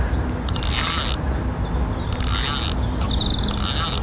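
Fishing reel being wound in, its spool and gears whirring in repeated short bursts of about half a second as the angler turns the handle to retrieve the camera float.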